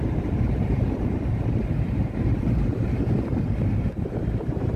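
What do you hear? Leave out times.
Steady low rumble of a moving road vehicle, with engine and tyre noise on the road, mixed with wind noise on the microphone.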